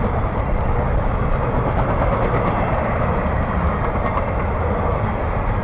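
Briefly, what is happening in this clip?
A train rolling past.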